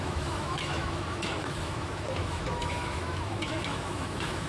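Two long metal spatulas scraping and clanking against a large steel wok during a stir-fry, over a steady sizzle of the frying food. The sharp clanks come irregularly, about one to two a second.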